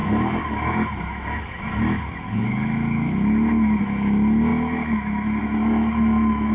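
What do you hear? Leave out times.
ATV engine heard from on board, revving up and down repeatedly as the quad ploughs through deep muddy water.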